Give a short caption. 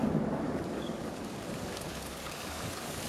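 Thunderstorm: rain falling steadily throughout, with two peals of thunder.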